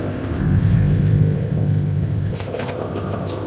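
A motor vehicle engine running close by on the street, swelling loudest between about a half and two and a half seconds in, over steady street noise.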